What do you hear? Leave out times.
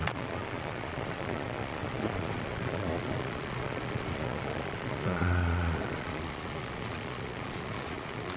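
Jjamppong, a spicy seafood noodle soup, boiling hard in a pot on a camp gas burner: a steady bubbling hiss.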